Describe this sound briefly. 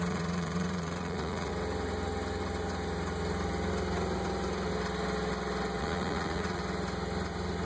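Mercruiser 5.7-litre V8 sterndrive engine running steadily with a knock, which the owner cannot trace: it persists after new spark plugs, a new distributor cap and a timing adjustment.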